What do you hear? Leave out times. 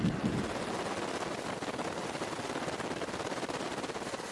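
Wind buffeting the microphone in low gusts.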